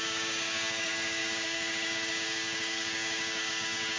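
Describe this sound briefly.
A Triumph Daytona 675's inline-three engine is held at high revs for a burnout, the rear tyre spinning on the asphalt.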